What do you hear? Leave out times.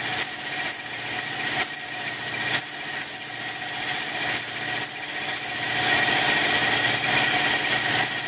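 A ratchet clicking rapidly as it runs down the nut on a valve-spring compressor plate.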